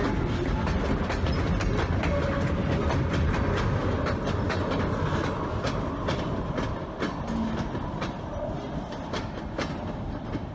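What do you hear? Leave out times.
Freight train of hopper, gondola and tank cars rolling past, steel wheels clicking over the rail joints.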